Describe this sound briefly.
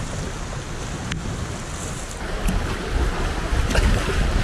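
Whitewater rapids rushing around an inflatable raft, with wind rumbling on the camera microphone.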